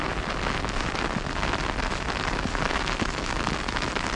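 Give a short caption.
Small round snow pellets falling steadily, a dense rain-like patter of many tiny ticks with no pauses.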